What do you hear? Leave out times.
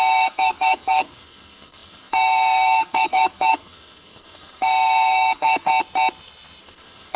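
Computer start-up beeps in a loud, repeating pattern.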